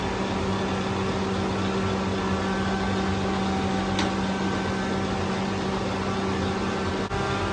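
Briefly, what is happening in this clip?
A steady mechanical hum with a low tone over a haze of hiss, broken by a few faint light clicks.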